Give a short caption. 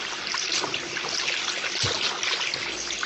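Small garden water feature trickling steadily into a pond, with many brief light splashes and drips as a goldfinch bathes in the shallow water.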